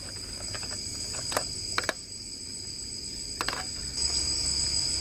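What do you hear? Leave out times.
A steady high-pitched chorus of night insects, holding two pitches, with a few short clicks and scrapes of spoons in a cooking pan.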